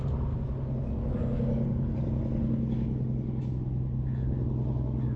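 A motor running steadily, a constant low hum over a rumble.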